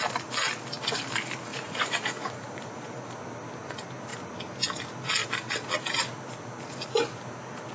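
Small plastic bag of green craft sand crinkling as it is handled, with scissors snipping its corner open: scattered short clicks and crinkles in little clusters.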